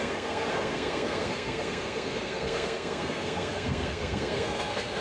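Passenger train running, heard from inside the moving coach at an open door or window: a steady rumble of coaches and wheels on rail, with a few sharp wheel clacks over rail joints.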